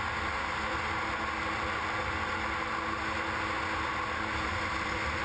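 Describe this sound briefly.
Yamaha SuperJet stand-up jet ski's two-stroke engine running steadily at speed, with wind and water rushing past a helmet-mounted microphone.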